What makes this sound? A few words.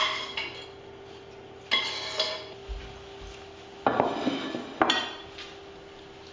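pan and utensil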